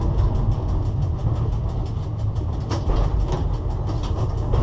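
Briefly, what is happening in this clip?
Cab of a BDZ class 45 electric locomotive under way: a steady low rumble of the running train.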